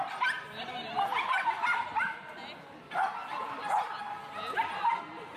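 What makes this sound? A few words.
dog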